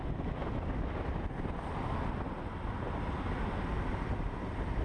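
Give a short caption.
Wind noise buffeting the microphone on a moving Suzuki Bandit motorcycle, over the steady running of its inline-four engine.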